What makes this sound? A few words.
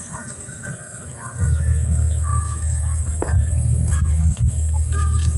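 goat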